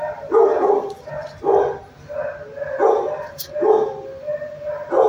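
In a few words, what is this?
dog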